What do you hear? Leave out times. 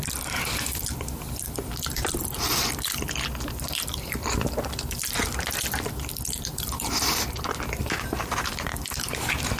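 Close-miked eating: steady chewing and crunching, a dense run of small crunches and mouth clicks.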